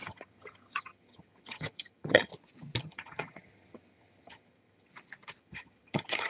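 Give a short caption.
Short, irregular crinkles and scrapes of plastic as a baseball card is slid into a soft penny sleeve and a rigid plastic toploader by gloved hands.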